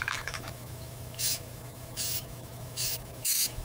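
Rust-Oleum Rust Reformer aerosol can sprayed in short hissing bursts onto bare-metal spots, about five of them, the last two louder, after a few faint clicks.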